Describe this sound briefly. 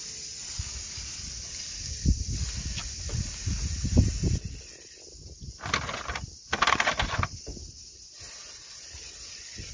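Aerosol can of Holts clear-coat paint hissing as it sprays thin coats of clear over a repaired car panel, in a series of passes.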